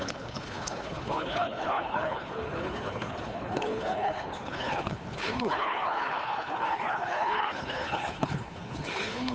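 Players calling and shouting on a hard-surfaced football court, with a few sharp thuds of the ball being kicked and bouncing on the concrete.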